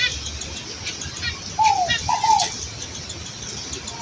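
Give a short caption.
Diamond dove cooing: two pairs of short, falling coos.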